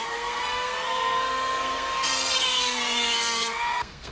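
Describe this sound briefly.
An electric hand planer runs with a steady whine while cutting a wooden stanchion. Two planing passes add a loud hiss.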